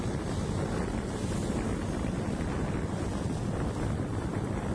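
Steady wind buffeting the microphone over a low, even engine and road rumble from a moving vehicle.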